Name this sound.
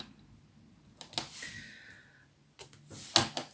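drill pen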